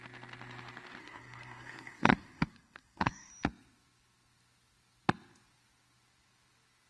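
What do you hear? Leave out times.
Playback of a 1975 recording of a telephone line during blue-box phreaking: a steady line hum and hiss.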